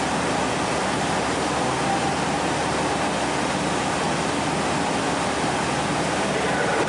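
Steady rush of air from a large industrial blower fan running, with a faint steady whine over it.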